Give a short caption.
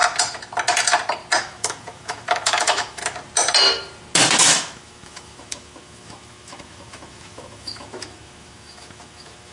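Runs of quick metal clicks and clatter from a hand tool unscrewing the two 7/16-inch bolts that hold a small-engine carburetor to its intake manifold.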